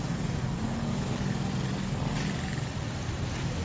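Steady wind and road noise from a moving e-bike, picked up by the 360 camera riding along, with most of the sound low and even throughout.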